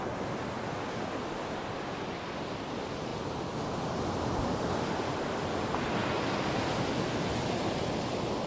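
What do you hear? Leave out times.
Small surf breaking and washing up a sandy beach.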